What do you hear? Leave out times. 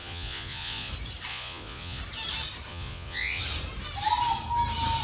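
A mixed aviary of cockatiels, finches and other small cage birds chirping and squawking.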